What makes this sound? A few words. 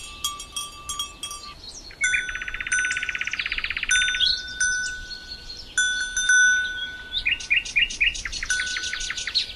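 livestock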